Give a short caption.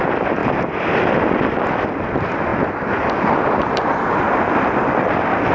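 Wind buffeting the microphone of a camera riding on a bicycle, mixed with the road noise of motor traffic going by; a steady rushing that swells and dips.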